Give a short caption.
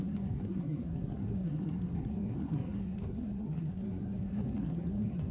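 Steady low rumble of a Boeing 737's jet engines and airflow heard from inside the passenger cabin, while the airliner is on the runway before lifting off.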